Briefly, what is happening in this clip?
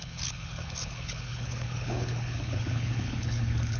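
Road traffic: a car going by on the street, heard as a steady low hum.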